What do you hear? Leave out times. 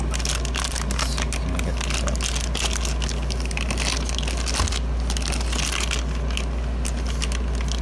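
Clear plastic bag crinkling and rustling in irregular bursts as a radio is pulled out of it and handled, over a low steady hum.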